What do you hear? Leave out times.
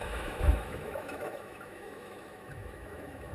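Swimming-pool water heard by a camera at and under the surface.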